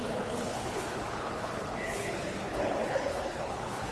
Soundscapes > Urban
AMBPubl Passage GILLE DARMSTADT Rode BFormat 13.49 4-48-24
3D, ambience, ambisonics, spatial